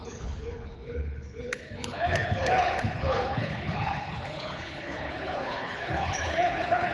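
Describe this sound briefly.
A basketball bouncing on a hardwood gym floor during a game, with the voices of players and spectators around it in the gym.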